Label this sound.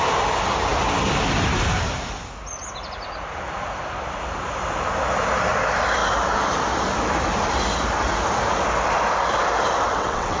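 train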